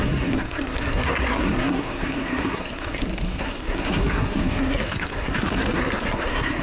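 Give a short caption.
Mountain bike riding over a rocky gravel singletrack: tyres crunching over loose stones and the bike rattling over bumps, with a constant low rumble.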